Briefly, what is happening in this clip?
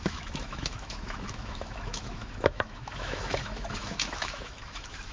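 Shallow brook water trickling and splashing, with a few sharp knocks and splashes from wading and stirring in the stream.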